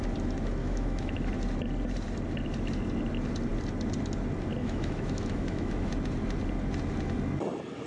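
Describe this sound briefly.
Tile plow's diesel engine running steadily under load as it cuts a trench and feeds corrugated plastic drain tile through the boot, with rapid scattered clicks and rattles on top.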